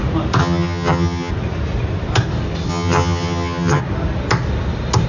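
A butcher's blade chopping chicken on a wooden log block: about eight sharp chops at uneven intervals, over a steady low background noise.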